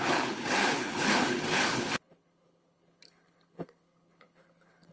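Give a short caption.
Vitamix blender running at full speed on a thick smoothie of bananas and frozen fruit.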